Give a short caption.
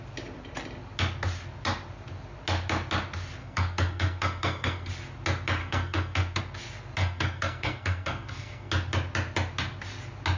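Hands patting jowar bhakri dough flat on a floured countertop.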